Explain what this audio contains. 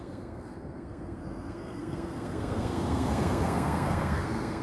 Sound effects > Vehicles
A car passing by in Hervanta, Tampere. Recorded with Samsung phone.
car, engine